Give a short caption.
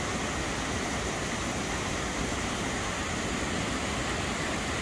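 Mountain stream rushing over a rocky cascade: a loud, steady rush of water.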